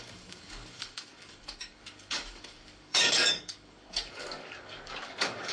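Fire crackling in a blacksmith's forge, with one loud metallic clang about two and a half seconds in that rings briefly.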